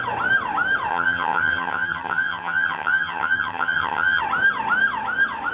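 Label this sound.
siren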